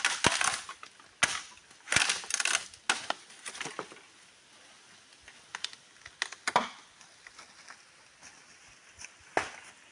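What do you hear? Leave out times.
Dry bamboo and leaf litter cracking and crunching as they are handled and stepped on.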